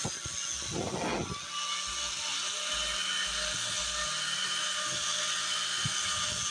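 Angle grinder with a smoothing sanding disc running at a steady high whine while it sands a wooden beam.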